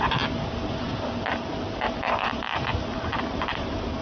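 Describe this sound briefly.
A cat moving about inside a cloth tube on a wooden floor: irregular rustles of fabric, scrapes and sharp little clicks, over a faint steady hum.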